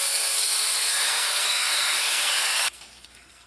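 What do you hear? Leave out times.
Evolution sliding mitre saw starting up and cutting through a wooden strip at a compound angle.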